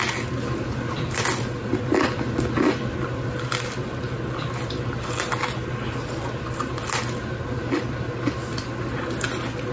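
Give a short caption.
A person biting into and chewing a slice of thick-crust pizza.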